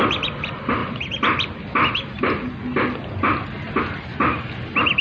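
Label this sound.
duckling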